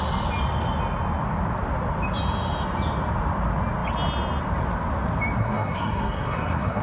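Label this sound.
bird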